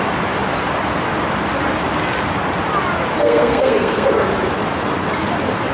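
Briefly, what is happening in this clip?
Steady rushing outdoor background noise.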